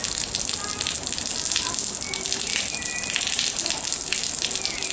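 Rainwater leaking from the platform canopy and splashing into a puddle: a steady hissing patter of many small drops and splashes.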